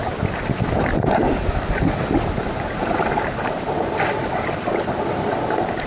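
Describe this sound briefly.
Sea water lapping and sloshing around a shark-diving cage at the surface.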